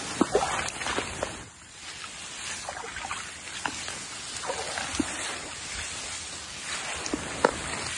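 Tall grass and reed stems swishing and rustling against bodies and legs as people push through on foot, with scattered sharp stem snaps and footfalls.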